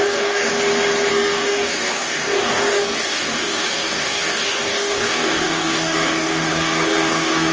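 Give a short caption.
CNC milling machine cutting metal with an end mill under coolant spray: a steady spindle-and-cutting hiss runs throughout.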